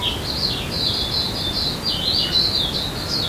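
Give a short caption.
Songbirds singing in native bush: fast, varied phrases of chirps, trills and short whistled notes in two bouts.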